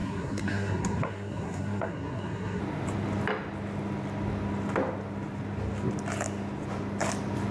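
A butcher's knife cutting raw lamb on a plastic cutting board, with about five sharp, irregularly spaced knocks as the blade strikes the board and a few fainter ones near the end. A steady low hum runs underneath.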